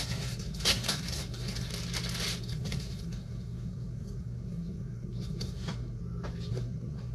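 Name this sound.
plastic bag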